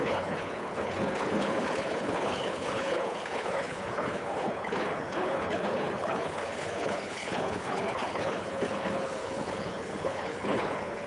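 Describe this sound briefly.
High-reach demolition excavator's hydraulic crusher jaw biting through concrete floors and walls: continuous crunching and clattering of breaking concrete and falling rubble, with a mid-pitched tone that comes and goes.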